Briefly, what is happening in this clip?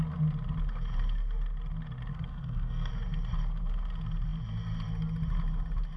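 Steady low wind rumble on a bicycle-mounted action camera's microphone while riding along a road, with traffic noise mixed in.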